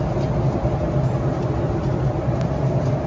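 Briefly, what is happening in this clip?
Steady low drone inside a jet airliner's cabin in flight: engine and airflow noise with an unchanging hum.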